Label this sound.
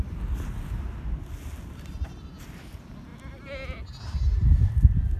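goat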